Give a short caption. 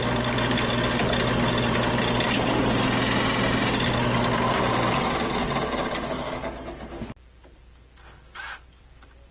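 Drill press motor running with its bit cutting into square metal tubing, with grinding and several sharp squeals.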